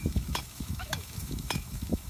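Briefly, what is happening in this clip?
Outdoor splash-pad ambience: an uneven low rumble of wind on the microphone, broken by several sharp clicks.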